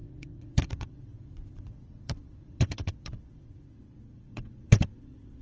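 Computer keyboard typing: sharp key clicks in short, irregular bursts of a few keystrokes, with pauses between them.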